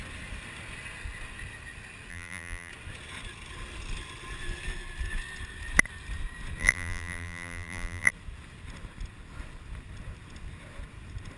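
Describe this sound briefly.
Wind buffeting the microphone of a chest-mounted GoPro HD2 during a fast bicycle ride, over a steady low rumble of tyres on pavement.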